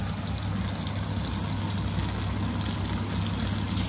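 Tofu deep-frying in hot oil, sizzling and crackling steadily, over a low hum.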